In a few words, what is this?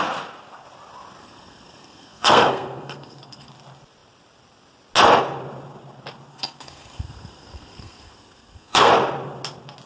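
pistol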